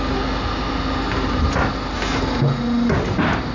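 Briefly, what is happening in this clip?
Metal-roofing-tile roll-forming machine running with a steady hum.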